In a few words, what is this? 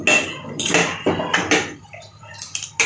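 ladle and pot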